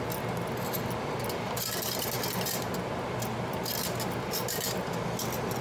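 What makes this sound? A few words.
whisk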